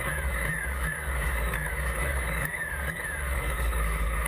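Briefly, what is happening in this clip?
Honda CBR 600 F Sport's inline-four engine running at low revs as the bike rolls slowly, with heavy low rumble on the tank-mounted microphone.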